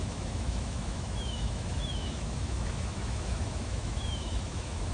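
A small bird gives three short, high, falling chirps over a steady low outdoor rumble.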